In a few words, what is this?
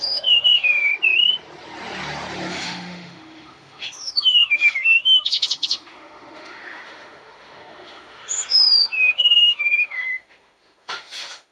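flycatcher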